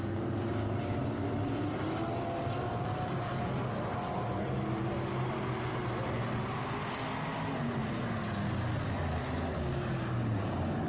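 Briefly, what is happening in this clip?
Dirt-track super truck's race engine heard from inside the cab, running under load with its pitch rising and falling as the driver works the throttle.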